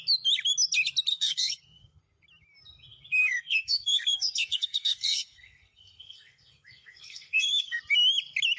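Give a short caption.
Caged oriental magpie-robin (kacer) singing in full voice.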